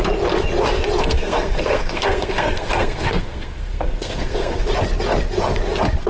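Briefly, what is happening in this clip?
Spatula scraping and knocking against a pan while stirring a thick, sticky milk-powder and coconut-milk mixture: a quick, irregular run of scrapes and taps.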